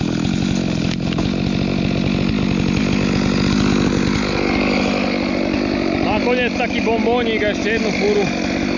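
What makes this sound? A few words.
chainsaw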